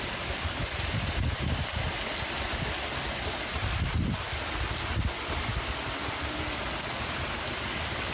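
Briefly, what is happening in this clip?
A few sharp clicks and knocks.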